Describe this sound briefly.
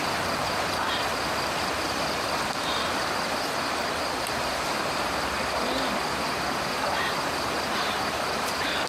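Steady night-time outdoor ambience: an even hiss with insects trilling. A few faint clicks and three short, low murmurs from a person eating rise briefly above it.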